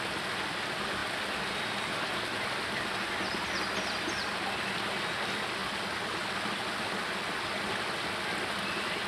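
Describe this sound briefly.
Spring water flowing out of a cave and splashing down a small rocky cascade into a pool: a steady rushing of water at an even level.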